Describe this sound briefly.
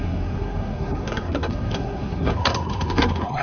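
Car running at low speed, heard inside the cabin as a steady low hum.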